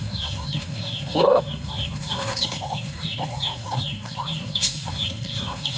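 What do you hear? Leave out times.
Chickens feeding: five loud, short squawking calls.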